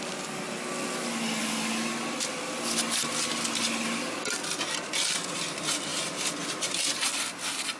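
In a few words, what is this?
gravel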